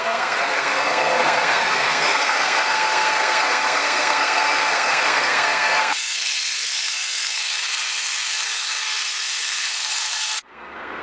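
Corded electric Toro leaf blower switched on and running steadily, its motor spinning up as it starts. About six seconds in, the sound thins out as the nozzle is worked into the dryer vent pipe. After a short break, a rush of air swells up as the blower's air drives out through the vent.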